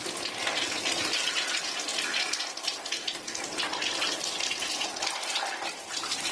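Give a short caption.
Liquid poured from a large plastic bottle over a person's head, splashing steadily through hair and onto clothes.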